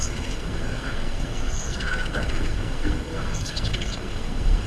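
Ruby-throated hummingbirds giving high, thin squeaks and fast chittering trains, with one burst of chatter about two seconds in and another near four seconds.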